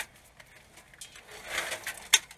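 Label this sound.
handling noise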